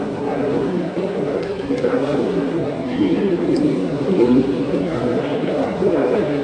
Bratislava hl.st., Námestie Franza Liszta, Bratislava-Staré Mesto, Slovakia - Hráč na fujaru na Hlavné stanici a hlášení spojů
Na cestě z Budapešti při přestup v Bratislavě.